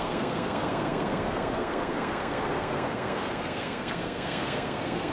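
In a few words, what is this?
ocean waves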